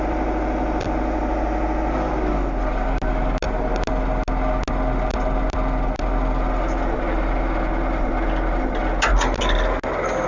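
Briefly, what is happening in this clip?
Bobcat V417 telehandler's engine running steadily as the machine moves in and holds position.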